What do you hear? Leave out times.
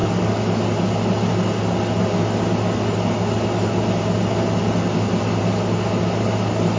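A steady low machine hum with an even hiss over it, unchanging throughout.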